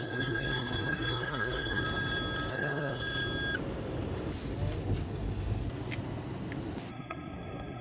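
Road rumble of a moving car heard from inside, with a steady high-pitched squeal that lasts about four seconds and then cuts off suddenly.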